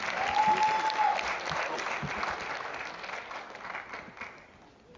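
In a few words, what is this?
audience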